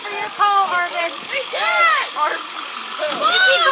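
Excited, high-pitched voices calling out without clear words, with two long rising-and-falling whoops, one about two seconds in and one near the end.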